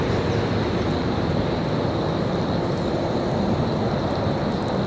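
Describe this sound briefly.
Abu Garcia baitcasting reel.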